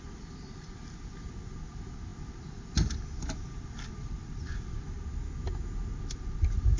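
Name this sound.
car door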